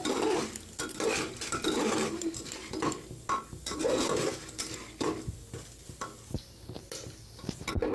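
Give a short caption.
A metal ladle stirring corn kernels around an aluminium pressure-cooker pot, scraping the metal and setting the dry kernels rattling, with irregular clinks and scrapes and a couple of brief pauses.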